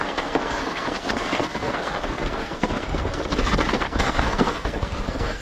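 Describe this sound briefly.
Mountain bike riding down a snowy trail: a steady rush of tyres over snow and rough ground, with continuous rattling and clattering from the bike.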